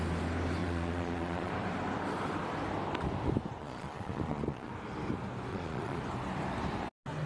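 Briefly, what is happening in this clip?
Street traffic: a vehicle engine hum over steady road noise.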